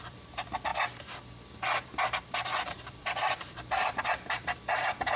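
Sharpie permanent marker writing on paper: a faint, irregular run of short scratchy strokes as letters are formed.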